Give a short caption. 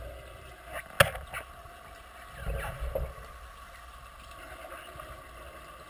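Muffled underwater water noise in a swimming pool, heard by a submerged camera: a low rumble with soft swells as the swimmer moves through the water. Scattered sharp clicks and knocks.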